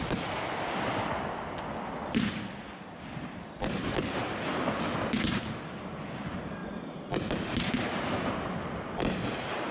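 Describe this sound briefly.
Aerial fireworks display: shells launching with short hisses and bursting with sharp bangs in quick succession.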